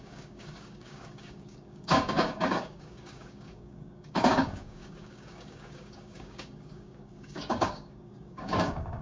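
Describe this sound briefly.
Crab legs handled out of a plastic bag and dropped into a large metal stockpot.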